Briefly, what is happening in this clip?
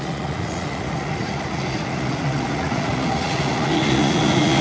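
KAI CC206 diesel-electric locomotive approaching with a train of empty freight wagons, its engine running and growing steadily louder as it nears.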